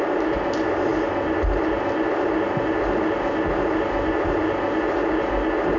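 Steady hum and hiss, with one soft low thump about one and a half seconds in.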